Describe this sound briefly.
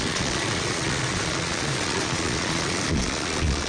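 Heavy rain pouring down on a street, a steady hiss of rain striking pavement and cars.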